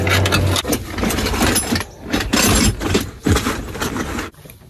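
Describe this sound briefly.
Clicks and light rattles of loose wiring and plastic tailgate trim being handled.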